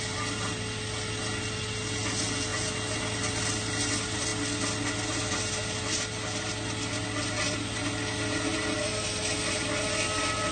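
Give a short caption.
Woodshop jointer running as a thick board is pushed along its table.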